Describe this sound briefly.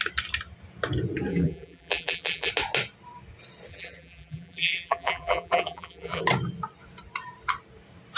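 A fork beating raw eggs in a plastic bowl.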